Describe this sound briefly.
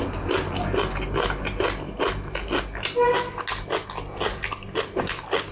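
Close-up crunching and chewing of raw green vegetables.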